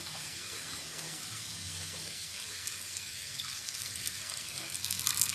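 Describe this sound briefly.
A steady trickle of running water with small drips and splashes, over a faint low hum.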